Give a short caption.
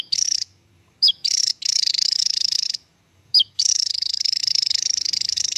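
Javan tesia singing.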